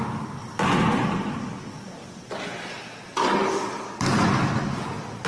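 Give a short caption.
Basketball bouncing on a gym floor.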